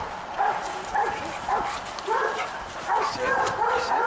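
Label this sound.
dog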